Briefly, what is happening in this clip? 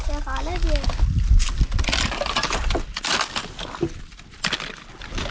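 Rubbish being handled: a woven plastic sack crinkling and rustling, with irregular clicks and knocks of hard plastic such as the crate.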